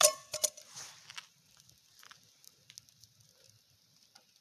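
A sharp metallic clang on the steel drum cooker about a quarter second in, ringing briefly, then two quick knocks. After that come faint, scattered crackles and ticks from the wood fire under the drum.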